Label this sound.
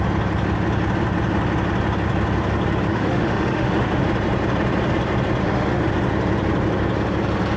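diesel truck engine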